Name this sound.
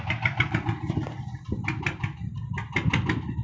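boat engine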